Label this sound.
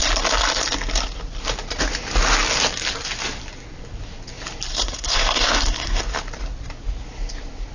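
foil wrapper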